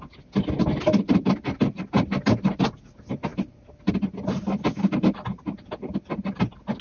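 A float being fitted and hand-screwed onto the metal floating Sumpster: a sharp knock right at the start, then runs of quick scratchy clicks and rattles of the parts being handled and turned.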